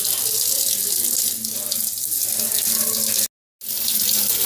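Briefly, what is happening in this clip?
Water spraying from a garden hose onto soil and plants, a steady hiss.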